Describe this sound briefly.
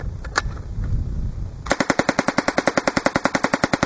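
9mm M-11/9 submachine gun with a MAX-31 mk2 upper firing full-auto.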